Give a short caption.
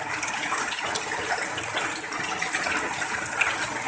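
Steady heavy rain on a tin roof, with runoff pouring off the roof edge in a continuous stream and scattered sharp drop ticks.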